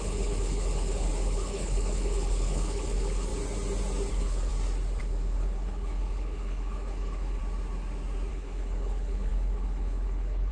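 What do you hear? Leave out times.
Mercedes-Benz 400E's 4.2-litre V8 idling steadily, with no fuel pump relay knocking now that the LH control module has been replaced.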